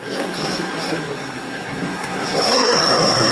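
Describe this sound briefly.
Daihatsu Feroza's four-cylinder engine revving hard in two long bursts under load on a steep off-road climb.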